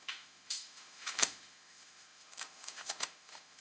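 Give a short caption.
Plastic water bottle crinkling and crackling in the hand: a scattered run of sharp crackles and clicks.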